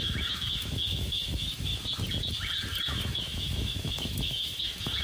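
Night chorus of frogs and insects: a steady high-pitched trilling, with three shorter, lower calls standing out.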